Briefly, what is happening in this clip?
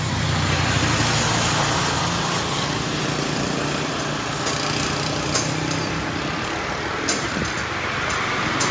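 Road traffic.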